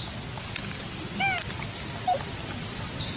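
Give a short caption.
Young macaques' short squeaky calls over a steady low rumble.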